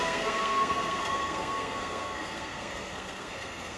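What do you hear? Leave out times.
KRL Commuter Line electric multiple unit pulling away from the platform. Its traction-motor whine rises steadily in pitch as it gathers speed, over the rumble of wheels on rail.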